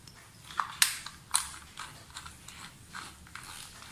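Tester screwdriver working the terminal screw of a residual-current circuit breaker while a wire is refitted: a few sharp clicks and scrapes of metal on plastic and metal, the loudest about a second in, then fainter ticks.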